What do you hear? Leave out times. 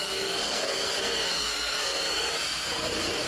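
Cordless drill spinning a foam scrub pad over a car's painted fiberglass fender. The motor whines steadily, its pitch wavering as the pad is pressed and moved, with a rubbing scrub underneath.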